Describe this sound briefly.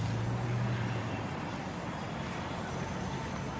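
Steady city road traffic noise, with the low hum of car engines running through it.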